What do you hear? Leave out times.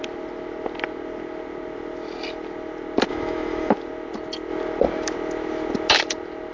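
Scattered clicks and knocks of hand tools and metal parts being handled.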